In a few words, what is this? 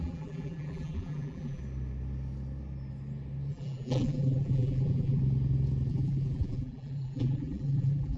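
fire engine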